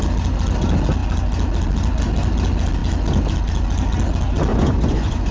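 Tiger I tank's Maybach V12 petrol engine running with a deep, steady rumble as the tank creeps forward, with a brief louder surge about four and a half seconds in.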